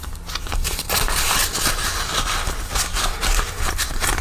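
Rustling of a clear plastic cash envelope and paper money being handled in a ring binder, with scattered light clicks and taps.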